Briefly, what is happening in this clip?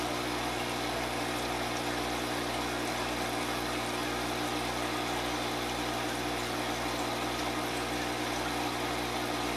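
Steady hum of an aquarium air pump with constant bubbling from the air-driven filter tube in the tank.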